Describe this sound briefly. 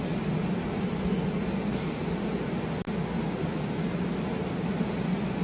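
Seoul Subway Line 4 train running, heard from its roof.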